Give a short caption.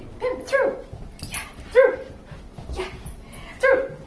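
A dog giving about five short, high yips, each dipping slightly in pitch, spaced irregularly, with faint clicks between them.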